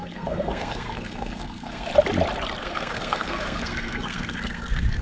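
Water pouring and trickling as it is bailed out of a small fishing boat, with a faint steady hum underneath.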